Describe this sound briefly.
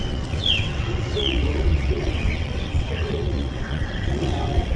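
Small birds chirping in the background: many short, high, falling chirps repeating through most of the stretch, over soft low curving calls.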